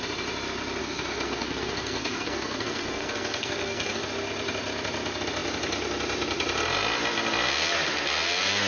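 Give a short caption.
A SYM Jet 50 scooter's 50 cc engine idling steadily.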